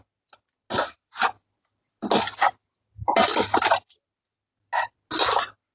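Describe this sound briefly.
Metal spoon stirring chunks of raw beef in a wet marinade in a stainless steel bowl, giving wet squelching in about nine short, irregular bursts.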